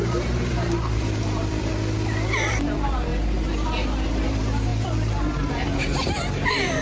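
Diesel bus engine running as heard from inside the passenger cabin, a steady low hum whose pitch steps a few times as the bus drives on, with passengers' voices in the background.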